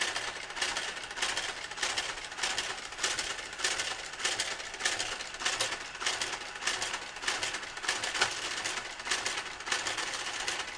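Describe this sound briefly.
Knitking Compuknit III (KG-93) motorised garter carriage travelling along the needle bed, knitting rows of 2x1 ribbing.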